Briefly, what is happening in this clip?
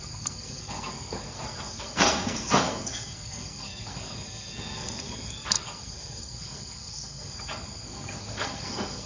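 Outdoor insect chorus: a steady, high-pitched shrill made of two constant tones, with faint scattered clicks and rustles.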